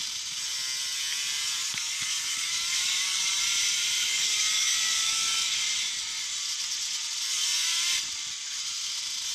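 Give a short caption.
Racing kart engine heard onboard, its pitch repeatedly climbing as the kart accelerates and dropping back as it lifts for corners, under a strong hiss of wind over the microphone.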